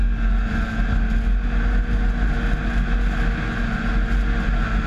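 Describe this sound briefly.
Arctic Cat XF 800 snowmobile's two-stroke twin engine running at a steady cruising speed, heard from the rider's seat.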